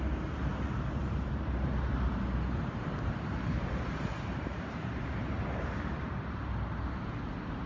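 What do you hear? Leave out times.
Heavy diesel recovery trucks' engines running steadily at standstill, with motorway traffic passing.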